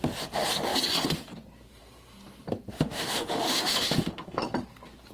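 Hand plane taking shavings off a softwood 2x6 board to flatten it. There are two long strokes, each about a second and a half, each starting with a click as the plane bites and ending in a scrape.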